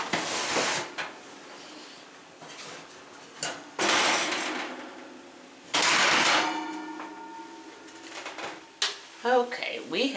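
Kitchen handling noises: rustling bursts, then about six seconds in a sharp clatter followed by a ringing tone that fades over about three seconds.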